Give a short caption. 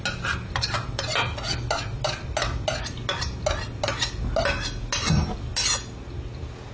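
A spoon clinking against a small dish as something is stirred.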